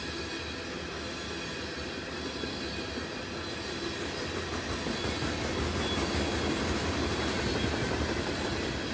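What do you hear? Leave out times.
Freight train's covered hopper cars rolling past: a steady rumble of steel wheels on rail, with faint high-pitched wheel squeal over it.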